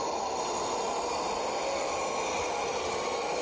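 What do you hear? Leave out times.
A steady machine whine holding several tones at once, wavering slightly.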